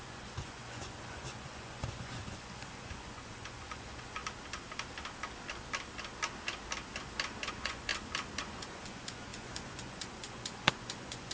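42-inch Walmart ceiling fan running with a steady low hum. From about four seconds in it ticks evenly, about four times a second, with one louder click near the end.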